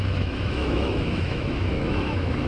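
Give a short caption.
Yamaha Ténéré 700 motorcycle's parallel-twin engine being ridden hard off-road, its pitch rising and falling continuously with throttle and gear changes.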